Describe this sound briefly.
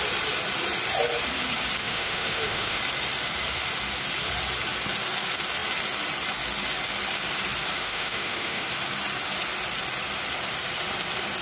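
Onions and spices frying in hot oil in a kadai.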